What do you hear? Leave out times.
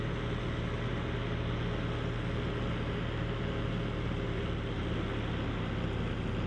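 Mercedes-Benz MB-trac tractor's diesel engine running at a steady, unchanging speed, with no revving.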